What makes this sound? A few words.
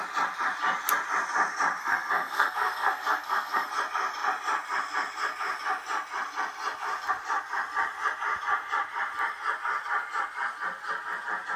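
model train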